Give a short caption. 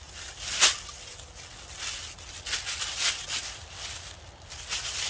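Thin plastic bag crinkling and rustling as it is handled around a tree trunk and a stick is worked through its handles.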